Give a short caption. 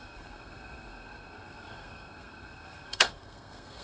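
Battery-powered caulk gun running as it drives a bead of caulk along the sill.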